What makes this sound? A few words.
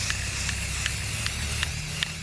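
spray can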